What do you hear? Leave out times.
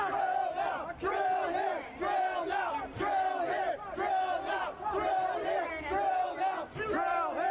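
A crowd of protesters shouting a chant together, loud and continuous, the raised voices repeating in a steady rhythm.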